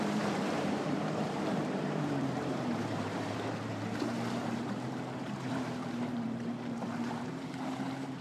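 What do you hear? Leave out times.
Jet ski engine running hard out on the water.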